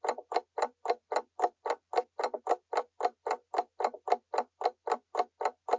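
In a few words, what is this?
clock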